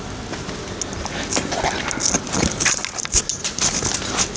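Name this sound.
rustling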